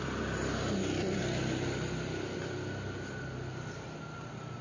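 Motor scooter passing close by, its engine growing louder to a peak about half a second in and then fading away.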